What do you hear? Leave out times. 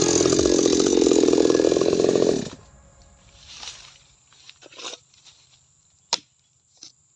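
Chainsaw cutting into a durian tree trunk, its engine note dipping and rising under load.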